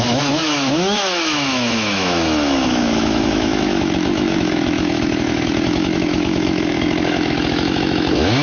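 Husqvarna 395XP 94cc two-stroke chainsaw revved up and down twice, then held steady at full throttle, with the engine note dropping suddenly near the end as the chain bites into a pine log and comes under load.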